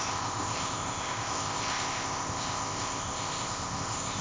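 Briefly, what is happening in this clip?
Gravity-feed double-action airbrush spraying surfacer thinned with a little extra lacquer thinner: a steady hiss of air and paint.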